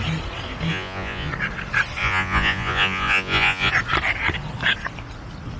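A dog panting hard close by, a quick run of breaths from about one and a half seconds in to about four and a half seconds in.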